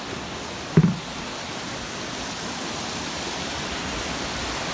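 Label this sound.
stream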